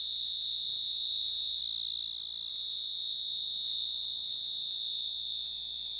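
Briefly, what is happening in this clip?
A mole cricket singing: a loud, unbroken high-pitched buzz held at one steady pitch.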